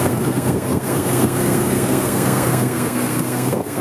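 Wake boat's inboard engine running at a steady cruising speed, its throttle held constant, with wind buffeting the microphone.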